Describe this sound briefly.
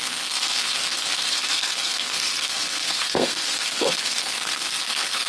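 Seared chicken thighs and curry paste sizzling in hot oil in a pan while being stirred.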